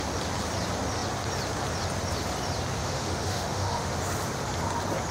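Outdoor ambience: a steady hiss with a high, short falling chirp repeated about twice a second.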